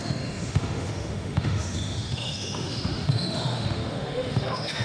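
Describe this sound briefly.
Basketball game in a reverberant gym: the ball dribbling on the hardwood court, sneakers squeaking in short high chirps, and players calling out indistinctly.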